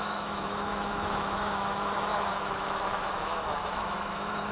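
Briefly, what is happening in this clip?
Quadcopter drone's electric motors and propellers humming steadily in flight, heard close up from the onboard camera, over an uneven low rumble.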